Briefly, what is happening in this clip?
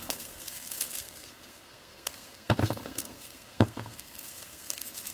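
Small fruits being picked by hand from a tree.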